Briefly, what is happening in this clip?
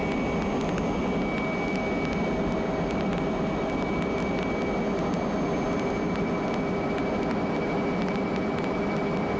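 Aircraft engine noise heard on board.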